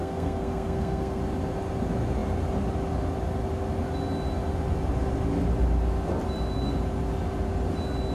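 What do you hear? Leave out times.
CNC lathe running, a steady machine hum with a constant whine through it, while its tool turret moves into position.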